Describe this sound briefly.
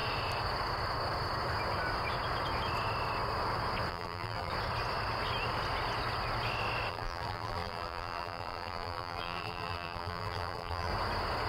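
Insects droning in a steady high tone.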